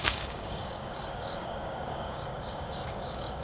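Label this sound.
cricket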